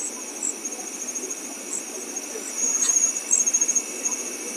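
Crickets chirping in fast, high-pitched trills, a little louder about two and a half seconds in.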